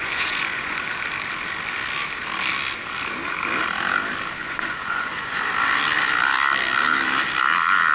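A racing vehicle's engine running at a distance, faint at first and growing louder over the last few seconds. There is a sharp click about four and a half seconds in.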